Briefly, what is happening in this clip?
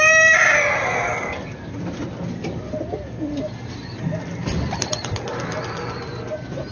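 Domestic pigeons cooing among other bird calls.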